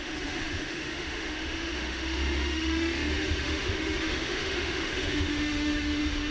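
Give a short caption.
A go-kart being driven at speed: its motor note rises and falls with the throttle and drops away briefly several times through the corners, over a heavy low rumble.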